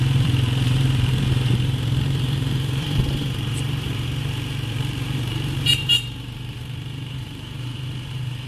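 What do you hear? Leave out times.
Small motorcycle engine running steadily while riding at low speed.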